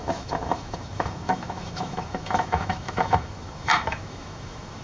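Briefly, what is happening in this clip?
Irregular clicks, taps and light scrapes of a screwdriver and small metal parts against the painted sheet-metal shell of a Berda Snackwicher sandwich toaster during reassembly. Some knocks ring briefly.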